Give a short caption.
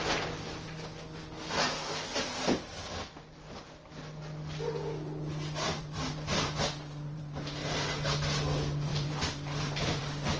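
Plastic wrapping rustling and crinkling in irregular bursts as it is pulled off a gun safe, over a steady low hum.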